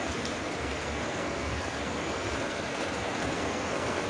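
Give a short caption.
Steady rain falling on garden plants and wet paving, an even hiss of many drops.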